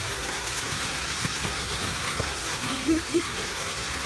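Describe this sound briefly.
Steady hiss of a lawn sprinkler spraying water up under a trampoline.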